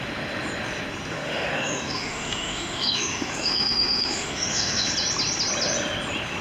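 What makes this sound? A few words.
songbird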